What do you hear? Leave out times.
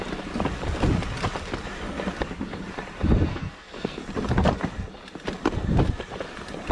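Mountain bike riding down a rocky, leaf-covered dirt trail, heard from a handlebar-mounted camera: wind buffeting the microphone, tyres crunching over stones and leaves, and the bike rattling over bumps.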